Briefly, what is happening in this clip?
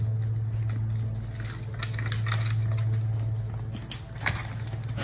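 Goats butting heads and scrambling on a rocky slope: a series of scattered sharp knocks and hoof clatter over a steady low hum.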